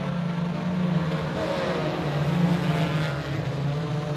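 A pack of U-car class dirt-track race cars accelerating at the green-flag start, their engines revving together as they pass. The sound swells from about a second in and eases off after three seconds.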